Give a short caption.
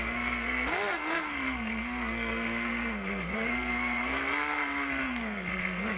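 Formula SAE race car's engine, heard close from the car itself, running hard with its revs rising and falling again and again as the car accelerates out of turns and slows for the next ones.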